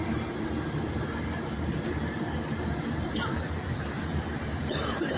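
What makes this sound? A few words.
pouring gravel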